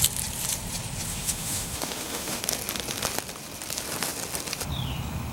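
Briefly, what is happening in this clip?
Kiko goats moving through dry grass and fallen leaves: crackling and rustling with many sharp clicks.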